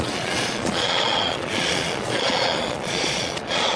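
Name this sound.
breathing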